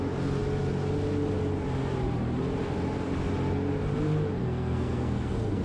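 Jet ski engine running at speed over a steady rush of noise. Its pitch dips about two seconds in and again near the end, each time climbing back as the throttle eases off and opens up again.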